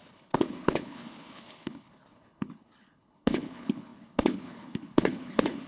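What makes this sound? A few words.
fireworks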